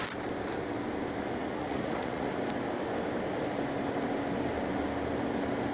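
Steady cabin noise of a passenger vehicle, an even rumble and hiss with a steady hum underneath. A brief rustle comes right at the start.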